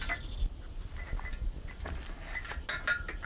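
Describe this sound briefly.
Light metallic clinks and scrapes of hand tools working rusty staples out of the carpet on a wooden trailer bunk board.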